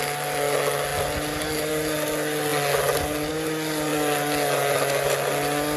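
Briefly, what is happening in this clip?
Battery-powered cordless string trimmer running continuously as it edges grass along a concrete sidewalk.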